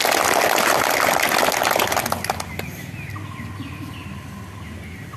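A group of schoolchildren clapping their hands, a dense patter of claps that dies away just under two and a half seconds in. After that it is quieter, with two faint thin high tones.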